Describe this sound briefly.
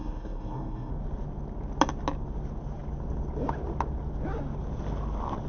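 Bus diesel engine idling at a standstill, heard from inside the bus as a steady low hum, with scattered small clicks and rattles.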